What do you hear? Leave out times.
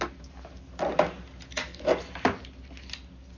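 Irregular soft rustles, squelches and light knocks over a steady low hum.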